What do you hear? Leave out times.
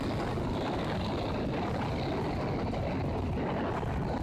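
Wind rushing over the microphone of a moving motorcycle, mixed with small motorcycle engines running at road speed. The sound is steady and very loud.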